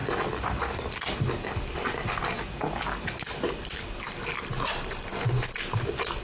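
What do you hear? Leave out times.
Close-miked chewing of a mouthful of rice and egusi soup, with many irregular wet mouth clicks and smacks.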